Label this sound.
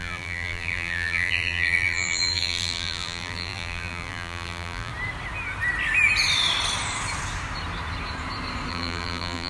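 songbird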